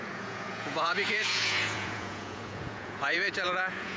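A road vehicle passing by on the highway: its tyre and engine noise swells about a second in and fades away, over a steady low hum.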